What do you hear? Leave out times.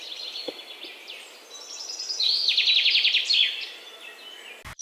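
Red-whiskered bulbul nestlings calling from the nest.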